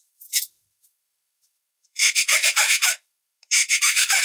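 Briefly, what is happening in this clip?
A small metal hand file rasping along the edge of a laser-cut MDF part in several short bursts of quick back-and-forth strokes, smoothing off the nibs left where the part was attached to its sheet.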